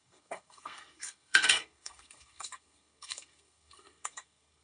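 Small metallic clicks and clinks of hand tools and a circuit board being handled on a workbench during SMD soldering work, about eight short knocks with one louder clatter about one and a half seconds in.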